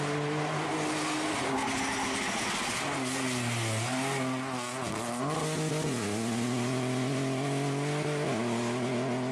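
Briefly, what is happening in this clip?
Peugeot 208 Rally4 rally car's turbocharged three-cylinder engine at full throttle, its pitch climbing through each gear and dropping at every upshift, with falling blips on downshifts.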